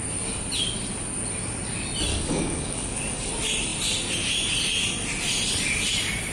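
Outdoor ambience: birds chirping, with the busiest stretch from about three and a half to six seconds in, over a steady high-pitched whine.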